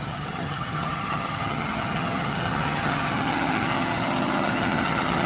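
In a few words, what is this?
dump truck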